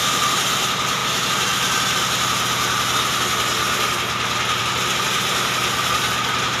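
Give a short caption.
Large band saw running and sawing lengthwise through a short hardwood log as it is pushed past the blade: a steady mechanical drone with a steady high tone over it.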